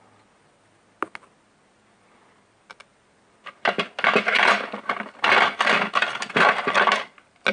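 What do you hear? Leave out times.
Small metal objects clinking and rattling in irregular bursts.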